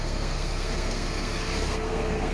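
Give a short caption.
Tractor engines in three cut-together shots. First a tractor with a buckrake runs steadily at the silage pit.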